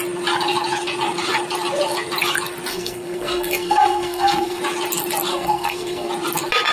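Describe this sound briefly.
Chicken bones being bitten and chewed close to the microphone, mixed with clicks and clinks of a steel plate being handled.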